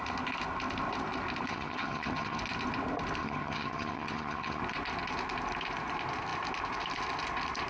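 Underwater ambience over a reef: irregular, sharp crackling clicks scattered throughout, over a faint steady hum.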